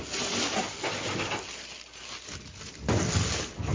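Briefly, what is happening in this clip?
A plastic bag being rummaged through, rustling, with small hard items inside clinking against each other.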